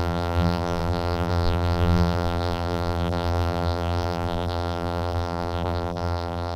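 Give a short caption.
A train's rumble dying away into the distance after passing.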